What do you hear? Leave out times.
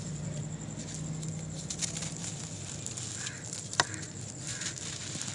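Dry sand-cement balls crushed and crumbled by hand: gritty crunching and many small crackles as the lumps break, with a soft hiss of loose powder pouring through the fingers.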